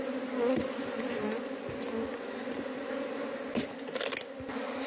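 Honeybees buzzing in a steady hum around their broken-open nest, the colony disturbed by the opening of its hollow log. Two sharp knocks sound, about a second in and near four seconds, followed by brief crackling.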